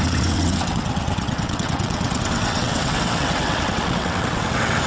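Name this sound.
vehicle engine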